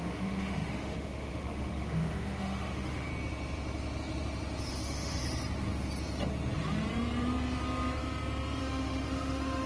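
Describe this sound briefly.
2011 Volvo EC240CL excavator's six-cylinder diesel engine running steadily while the boom and arm are worked hydraulically, its pitch rising and falling with the load.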